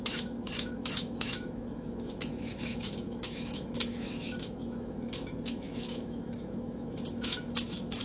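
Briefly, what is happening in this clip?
Vegetable peeler scraping the skin off a raw carrot in many short, irregular strokes, over a faint steady hum.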